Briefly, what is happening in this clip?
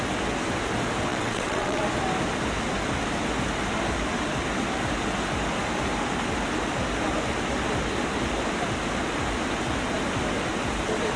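Steady city-square ambience: an even wash of traffic and crowd noise with faint snatches of distant voices.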